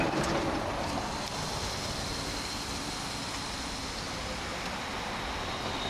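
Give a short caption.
Handling noise from a handheld camera over a low steady rumble inside a car cabin.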